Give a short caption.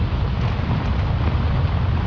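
Strong wind buffeting the microphone over a steady low rumble, with the rolling noise of the passing Renfe Alvia S730 coaches mixed in.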